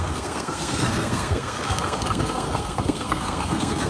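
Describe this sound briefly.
Dog sled gliding over packed snow: a steady hiss of the runners and rushing air, with a few small knocks from the sled.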